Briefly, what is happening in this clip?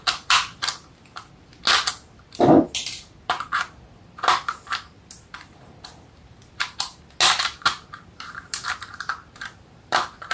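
Diagonal cutters prying and cracking the plastic housing of a modular fuse-holder disconnector: a string of sharp, irregular snaps and clicks, with short scraping sounds between them.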